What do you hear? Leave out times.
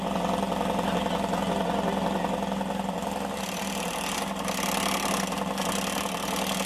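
An engine running steadily at an even idle.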